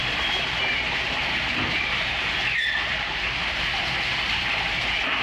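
Steady rush of water falling over an artificial rock waterfall into its pool. A couple of faint knocks, and a short high squeak falling in pitch about two and a half seconds in.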